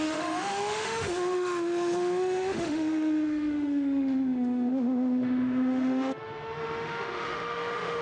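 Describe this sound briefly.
Porsche 991.2 GT3 Cup's 4.0 L flat-six racing engine at full throttle on a hillclimb, its note repeatedly rising and dropping as the car accelerates and passes.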